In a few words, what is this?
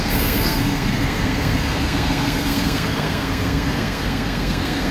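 traffic noise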